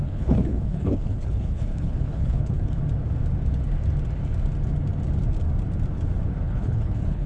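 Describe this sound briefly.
Steady low rumble inside a car's cabin as it drives on a snow-covered road: engine and tyre noise.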